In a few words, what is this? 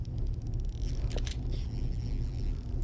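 fishing reel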